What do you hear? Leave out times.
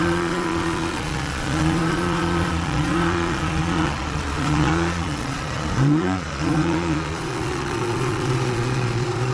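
Two-stroke engine of a 1983 Polaris Cross Country Indy snowmobile under way, revving up and easing off several times between longer stretches of steady cruising.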